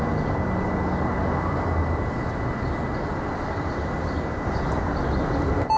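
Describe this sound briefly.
Background noise with a low rumble of passing traffic and a steady high-pitched tone.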